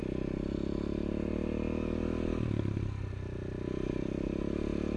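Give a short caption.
A 110cc four-stroke pit bike engine running under way, the throttle opened and eased off again and again so the engine note keeps dropping briefly and climbing back.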